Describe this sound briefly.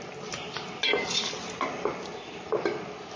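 A spatula stirring thick tomato-and-spice masala in a metal cooking pot, knocking and scraping against the pot's sides and bottom in irregular clinks as the masala fries.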